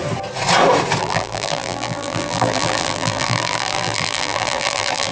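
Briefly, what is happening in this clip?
Sheet-metal ash sifter being tilted and shaken in a wood heater's firebox, with coals rattling and clinking against the metal as the ash is sifted from them.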